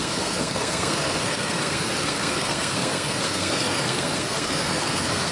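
Waterfall cascading over rocks: a loud, steady, even rush of water.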